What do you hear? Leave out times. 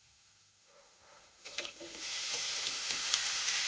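Thick blended masoor dal poured into a steel pot of hot oil-and-spice tempering.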